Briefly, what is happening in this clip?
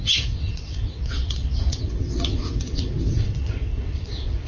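Barn swallows chirping at their mud nest: sharp single chirps now and then.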